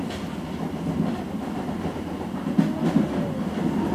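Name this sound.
train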